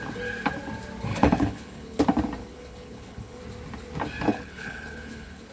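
Rear grille of a Mondial electric fan being pressed onto the motor housing and snapped into its latches: a series of short knocks and clicks, the loudest about one and two seconds in, with a couple more near the middle-to-end.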